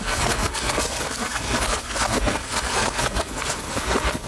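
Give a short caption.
Quick, irregular knocks and thuds of heavy sotol heads being tossed onto the pile and into a stone-lined pit oven.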